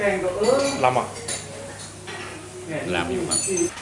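Voices talking, with a few light, high clinks of cafe tableware, one about a second in and another near the end.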